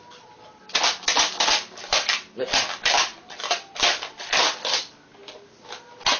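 Irregular sharp plastic clicks and rattles as a small McDonald's Yu-Gi-Oh plastic toy case is opened, snapped shut and handled.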